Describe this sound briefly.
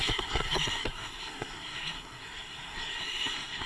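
A bicycle ridden fast over a bumpy dirt track: tyres rumbling and the bike rattling and knocking with every bump.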